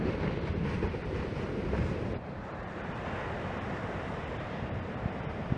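Surf washing ashore, a steady hiss, with wind rumbling on the microphone.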